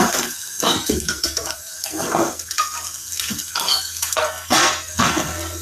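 Slotted spatula scraping and tapping against a non-stick frying pan in irregular strokes, the loudest about four and a half seconds in, over a faint sizzle of an egg frying in a little oil.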